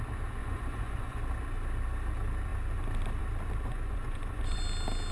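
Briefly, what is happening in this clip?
A Grumman Tiger's Lycoming four-cylinder engine at idle, a steady low drone under wind noise as the airplane flares over the runway to land.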